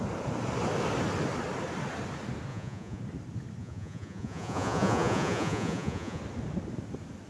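Small surf waves breaking and washing up a sandy beach, a steady wash that swells twice, about half a second in and again around four and a half seconds in.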